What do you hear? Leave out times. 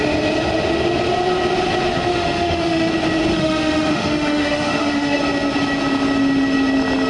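Airbus A320neo's twin turbofan engines running at taxi power: a steady jet whine with several held tones.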